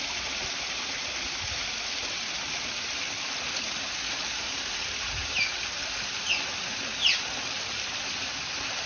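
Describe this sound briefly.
Steady rushing and splashing of flowing pool water.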